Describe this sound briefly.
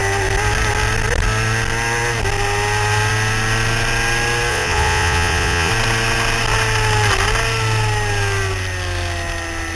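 Sport motorcycle engine heard from onboard at track speed.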